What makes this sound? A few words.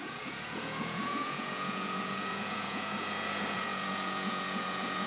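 outboard motor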